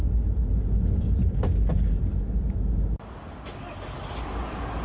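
Van driving, with a steady low engine and road rumble heard from inside the cabin and a single sharp click about one and a half seconds in. About three seconds in, it cuts to a quieter, steady hiss.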